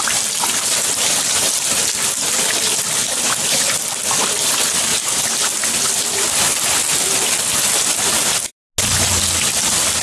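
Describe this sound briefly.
Steady rain falling on a concrete slab and into standing floodwater: a dense, even hiss of drops splashing on water and wet stone.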